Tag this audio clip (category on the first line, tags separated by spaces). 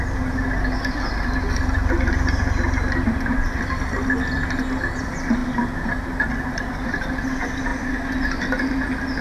Soundscapes > Nature
phenological-recording natural-soundscape data-to-sound raspberry-pi artistic-intervention alice-holt-forest sound-installation field-recording soundscape nature weather-data modified-soundscape Dendrophone